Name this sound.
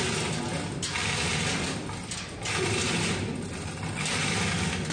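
engine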